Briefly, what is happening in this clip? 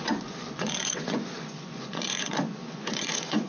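Socket ratchet wrench clicking on its back-strokes as the bolts of a new adjustable trailer hitch are worked.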